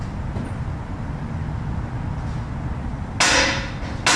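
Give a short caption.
Hand tool working on the alternator's mounting hardware in the engine bay.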